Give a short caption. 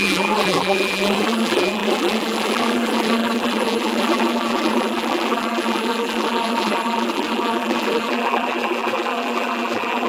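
Electric blender (mixer-grinder) blending chopped fruit.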